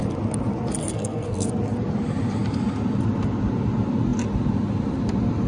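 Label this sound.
keys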